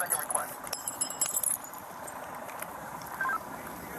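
Indistinct voices at the start, then a brief metallic jingling of small metal equipment about a second in, over a steady background noise.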